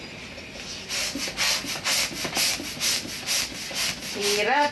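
Red plastic hand balloon pump being worked to inflate a latex balloon: from about a second in, a run of quick hissing strokes of air, roughly three a second. A short rising squeaky sound comes near the end.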